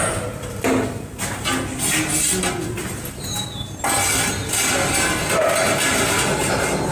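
Tiling work: clinks and knocks of a metal trowel against a mortar pan and tiles, with a denser run of scraping and small strikes from about four seconds in as a wall tile is set in place.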